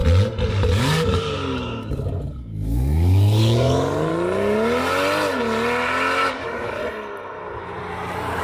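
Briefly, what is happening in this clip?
BMW M240i's turbocharged inline-six through a G-Power Deeptone stainless-steel exhaust, accelerating hard. Its note climbs and drops again and again through several upshifts.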